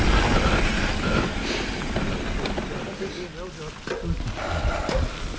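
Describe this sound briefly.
Mountain bike descending a dirt trail: a steady rush of wind on the microphone with tyre noise on dirt and the bike rattling over bumps, with short knocks throughout.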